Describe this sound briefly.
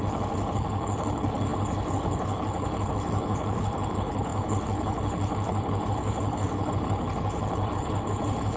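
Caterpillar C-9 ACERT inline-six diesel engine of a Neoplan AN459 articulated bus, heard on board, running steadily at one unchanging pitch.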